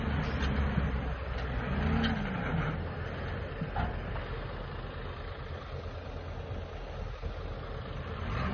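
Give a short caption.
Large tractor's diesel engine working hard under load as it drags an earth scraper through soft dirt.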